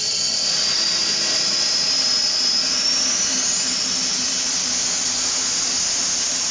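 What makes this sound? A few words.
bandsaw mill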